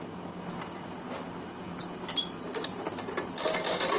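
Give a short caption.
Sewing machine stitching through fabric.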